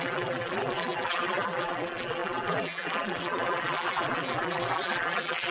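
Ice hockey play: skate blades scraping and cutting the ice in a steady hiss, with a few sharp clacks of sticks and puck.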